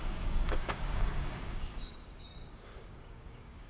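A low rumble with two sharp clicks close together about a second in. After about two seconds it gives way to a quiet background with a few faint, high, short tones.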